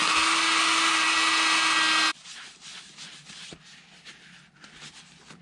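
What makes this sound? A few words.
rotary tool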